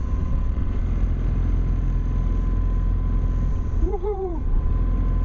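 A steady low rumble with a thin, steady whine over it, and a brief voice sound about four and a half seconds in.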